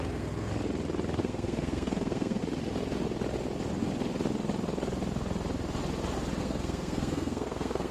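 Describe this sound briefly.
MV-22 Osprey tiltrotors hovering in helicopter mode.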